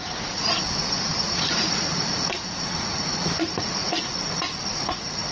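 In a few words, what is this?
hatchet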